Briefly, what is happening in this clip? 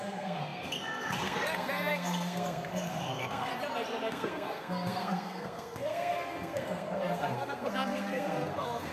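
A basketball dribbled and bouncing on a concrete court, over players and onlookers calling out, with a low hum that comes and goes.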